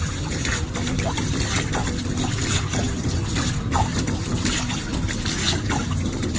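Water trickling and splashing in small, irregular splashes over a low steady rumble.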